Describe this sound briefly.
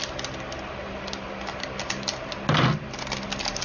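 Scissors snipping open a foil booster-pack wrapper, with crinkling and many small clicks of the pack and cards being handled.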